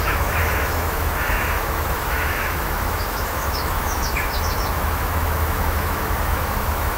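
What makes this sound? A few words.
dove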